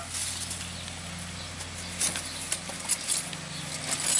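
Plastic bags rustling and small metal parts clicking as motor-bike kit pieces are handled and sorted into a cardboard box, with a louder crinkling burst about four seconds in. Underneath, a steady low hum from a lawn mower engine running some way off.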